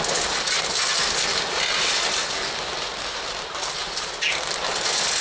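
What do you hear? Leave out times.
Irregular rustling, shuffling and scuffing of people grappling on training mats, with clothing rustling and occasional soft knocks.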